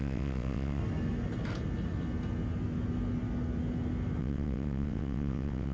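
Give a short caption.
Airbus A319's CFM56 turbofan engines heard from the cabin over the wing. They run at a low steady rumble.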